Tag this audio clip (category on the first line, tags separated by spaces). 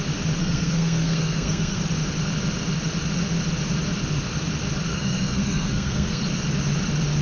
Soundscapes > Nature
nature modified-soundscape raspberry-pi natural-soundscape phenological-recording artistic-intervention sound-installation Dendrophone alice-holt-forest weather-data soundscape field-recording data-to-sound